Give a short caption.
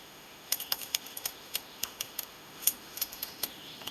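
Great spotted woodpecker pecking at peanuts in a wire-mesh feeder: irregular sharp metallic taps and clinks, often in quick runs, with faint birdsong in the background.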